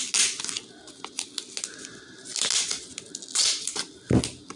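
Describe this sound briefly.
Adhesive tape being pulled off the roll in a series of short ripping strips and pressed onto a foam projectile.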